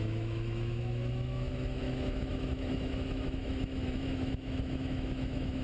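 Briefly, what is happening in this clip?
Suzuki 750 motorcycle engine running under way, its pitch rising and falling a few times as the rider accelerates and eases off.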